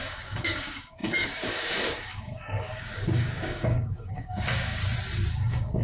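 Hands kneading stiff maida dough in a steel plate: soft knocks and scraping against the metal, with two sharp metallic clinks about half a second in. A low steady hum runs underneath.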